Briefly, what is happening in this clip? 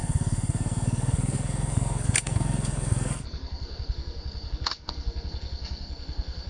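A small engine idling with an even low putter. A few sharp clicks cut in over it.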